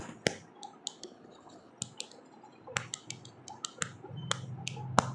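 Sharp clicks of one paintbrush tapped against another, irregular, about two or three a second: spattering white paint to make stars.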